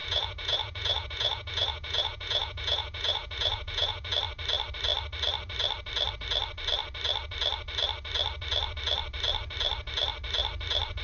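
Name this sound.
scratching sound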